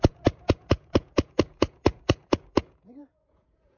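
Paintball marker firing a rapid string of about a dozen shots, roughly four a second, stopping near three seconds in.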